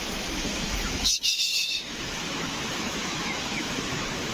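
Steady rushing of a rain-swollen stream, with a short high bird call about one and a half seconds in.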